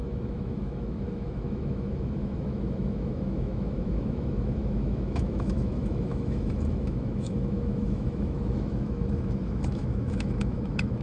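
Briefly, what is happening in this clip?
Automatic tunnel car wash equipment running.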